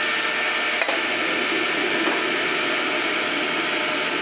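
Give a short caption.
Shop vacuum running steadily, a continuous motor whine and rush of air.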